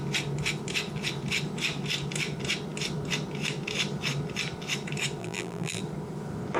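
Pellet-liner retaining nut on an FX air-rifle barrel being unscrewed by hand: a faint, even run of small clicks, about four a second, that stops near the end. A single soft knock follows.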